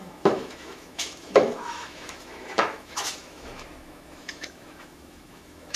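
A scattered series of brief clicks and rustles as strings of LED fairy lights and their small plastic switch boxes are handled, the other string being switched off. The loudest rustle comes about a second in.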